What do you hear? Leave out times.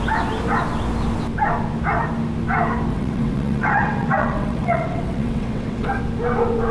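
A dog barking: repeated short barks in quick clusters over a steady low hum.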